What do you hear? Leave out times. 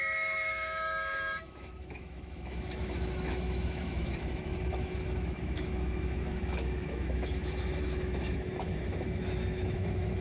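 Locomotive air horn sounding a chord of several notes in the grade-crossing pattern.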